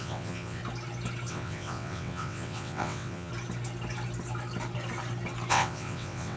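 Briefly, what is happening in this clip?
Metal ladle stirring thick champorado in a pot: soft wet plops and scrapes from the porridge.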